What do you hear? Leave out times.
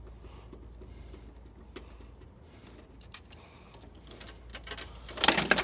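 Light, scattered clicks of a screwdriver working a screw in the copier's metal frame, over a low hum.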